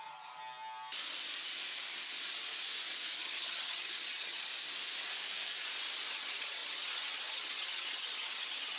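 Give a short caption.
Steam car-wash machine's lance blasting high-pressure steam onto the car's bodywork.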